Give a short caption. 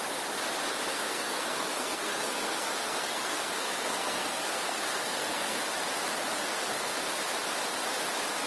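Rocky mountain stream rushing over boulders in small white-water cascades: a steady, even rush of water.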